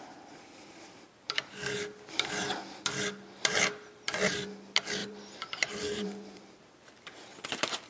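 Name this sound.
metal file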